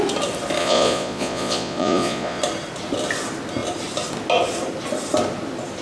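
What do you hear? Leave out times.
A utensil scraping and knocking against a metal pot while melted butter and dark chocolate are poured into a steel bowl of whipped eggs: a few light clinks at irregular spacing, some with a short metallic ring.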